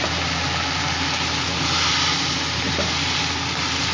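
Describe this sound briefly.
Shredded cabbage, carrots and green beans sizzling in a non-stick wok as they are stirred and tossed with a spatula. The hiss swells with each toss, and there are a few light knocks of the spatula against the pan, all over a steady low hum.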